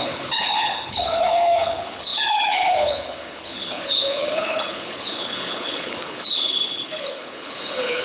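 Dog whining again and again: a string of short, high-pitched whimpers and yips, most of them falling in pitch.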